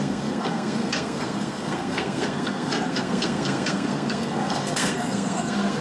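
A knife clicking against a steel counter as a banana is cut into slices: irregular sharp ticks, a few a second, with a slightly louder one about four and a half seconds in. A steady low hum runs underneath.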